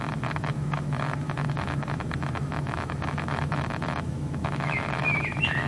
Boulevard Armand Duportal, Toulouse, France - Loud speaker crackling
Drone air conditioner, crackling on the loud speaker, bird